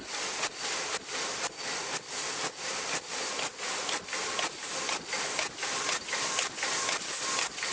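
Paper bowl forming machine running at production speed, a dense mechanical clatter and hiss that pulses evenly about three times a second.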